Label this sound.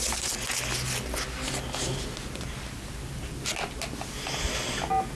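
phone handling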